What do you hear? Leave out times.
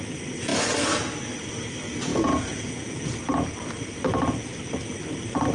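Cookware clatter.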